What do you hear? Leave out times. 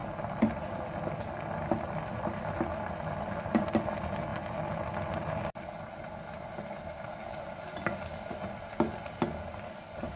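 Black beans bubbling in reducing soy-sauce syrup in a pot while a wooden spoon stirs them, with frequent knocks and scrapes of the spoon against the pot.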